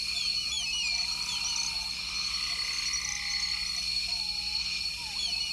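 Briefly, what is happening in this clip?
A chorus of calling animals.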